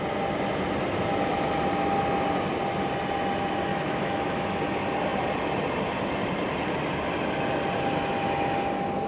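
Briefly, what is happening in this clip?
Aluminium holding furnace's firing system running.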